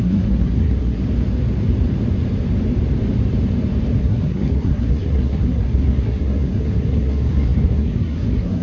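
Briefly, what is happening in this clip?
Inside the cabin of a taxiing jet airliner: a steady, loud rumble of the engines and rolling gear, with a steady low hum running under it.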